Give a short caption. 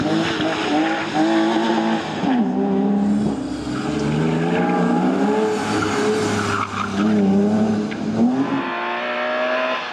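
BMW 328 (E36) 2.8-litre straight-six engine revving hard, its note rising and falling as it is driven through tight turns, with tyres squealing and skidding.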